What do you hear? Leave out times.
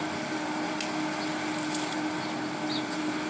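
Hyster forklift engine running while its hydraulics work a Cascade rotating clamp: the engine note rises and falls as the clamp is rotated and opened. Two stretches of steady hiss and a few sharp clicks sound over the engine.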